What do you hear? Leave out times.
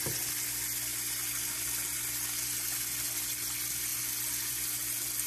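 Kitchen tap running water into a stainless steel bowl of dry dog kibble to soak it, a steady rush of water, with a faint steady hum underneath.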